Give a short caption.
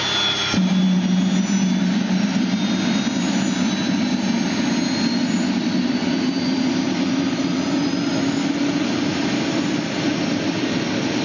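Gas turbine engine of an MTT Y2K turbine superbike (a Rolls-Royce Allison 250) running with a continuous high whine that slowly drifts in pitch, over a steady low hum.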